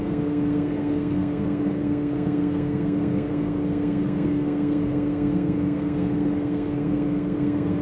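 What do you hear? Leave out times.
Steady electric fan hum with a constant low drone.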